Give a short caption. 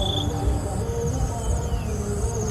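Insects chirping in a fast, evenly repeating high-pitched pattern, with faint wavering animal calls now and then and a low steady rumble underneath.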